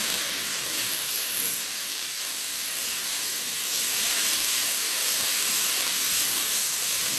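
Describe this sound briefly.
Everlast PowerPlasma 82i plasma cutter arc piercing 3/4-inch steel plate at about 80 amps and 70 psi of air.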